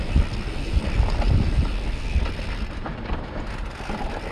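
Mountain bike descending a dirt singletrack: tyres rolling over loose dirt and the bike rattling and knocking over bumps, with wind rushing on the microphone.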